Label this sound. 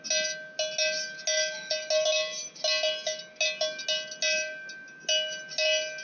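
cowbell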